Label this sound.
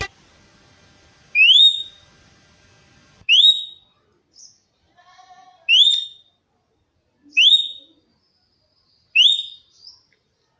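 parakeet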